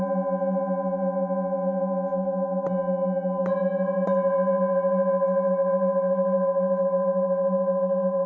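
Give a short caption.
Several metal singing bowls ringing together in a layered, sustained hum, the low tone wavering.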